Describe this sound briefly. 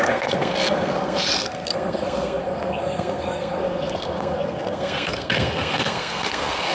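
Skateboard wheels rolling on concrete, the noise swelling and fading as the board speeds up and slows, with a few sharp clacks of the board striking the ground.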